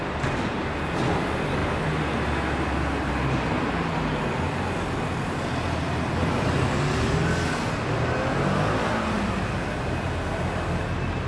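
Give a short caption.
Road traffic: a steady wash of vehicle engine and tyre noise that swells and fades as vehicles pass.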